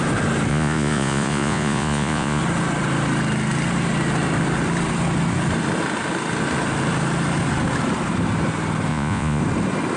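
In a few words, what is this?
garden tractor engine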